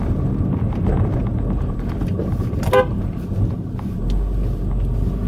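Engine and road noise of a small car driving, heard inside its cabin, with one short car-horn toot about halfway through.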